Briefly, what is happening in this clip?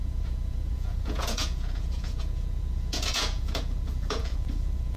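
A metal trading-card tin being opened and a card box lifted out and handled: a few separate knocks and scrapes of the tin and box.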